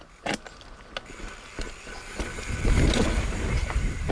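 Mountain bike rolling down over rock: a few sharp knocks, then a louder low rumble of tyres on rock with heavy thumps about three seconds in and near the end.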